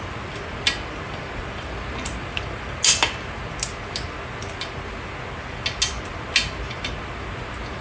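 Sharp metallic clicks of a torque wrench and socket tightening bolts on a Kawasaki KFX400 cylinder head beside the cam sprockets, the bolts being brought up to torque in steps. About half a dozen separate clicks, the loudest about three seconds in, over a low steady hum.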